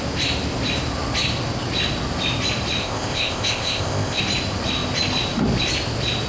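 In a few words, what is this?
chirping animals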